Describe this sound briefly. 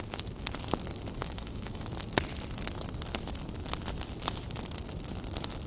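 Crackling fire: a steady hiss with irregular sharp pops and snaps scattered through it.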